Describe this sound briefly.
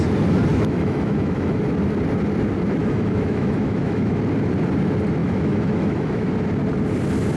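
Steady cabin noise of a Boeing 787 airliner in flight on its approach, the engines and airflow heard as a constant deep rush.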